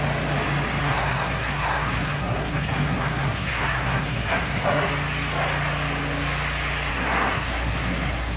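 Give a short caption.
A car-cleaning machine running steadily: a low motor hum under a loud rushing hiss, with the hum changing a few times.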